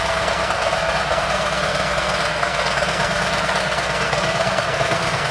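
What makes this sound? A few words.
motorcycle engine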